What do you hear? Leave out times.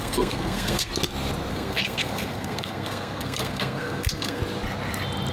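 Raw quail being cut with a small kitchen knife over a large metal pot.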